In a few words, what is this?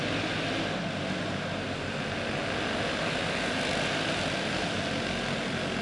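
kart engine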